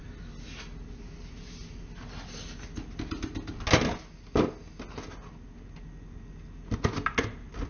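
Plastic rotisserie-chicken container being handled: a few sharp knocks around the middle, then a quick run of clicks near the end as the clear plastic dome lid is snapped onto the black tray.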